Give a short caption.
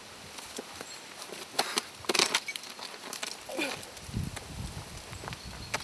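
Scattered scrapes and knocks of a climber in climbing shoes clambering up a granite boulder.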